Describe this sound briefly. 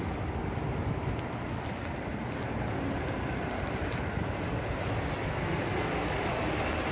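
City street background.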